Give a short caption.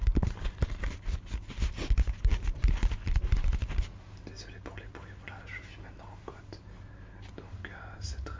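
Close-miked ASMR tapping: dense runs of quick taps and clicks.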